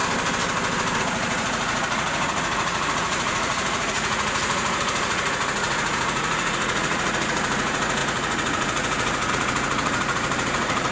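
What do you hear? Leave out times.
Rice huller running steadily under load, hulling paddy, with the rattle of milled rice pouring out through its chute. The noise is dense and even, with no change in speed.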